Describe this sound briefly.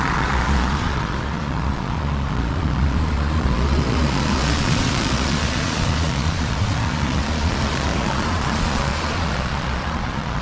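Road traffic.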